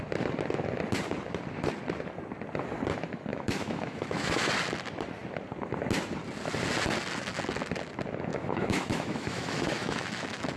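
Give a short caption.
Several consumer battery fireworks (cakes) firing together.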